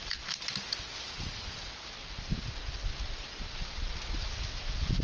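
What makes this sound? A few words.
rifle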